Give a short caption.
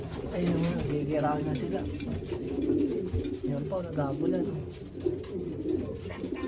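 Domestic pigeons cooing, several birds overlapping in a steady low chorus: the courtship cooing of newly paired breeding pairs.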